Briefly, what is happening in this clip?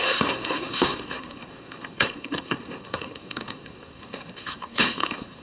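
Scattered plastic clicks, taps and knocks from handling a Sony Vaio laptop: the new keyboard pressed down into its seat and the machine turned over onto its lid, with short stretches of rustling.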